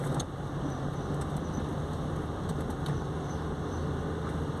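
Car running along a village street, heard from inside the cabin: a steady low engine and tyre drone. A few faint clicks come just after the start and again about three seconds in.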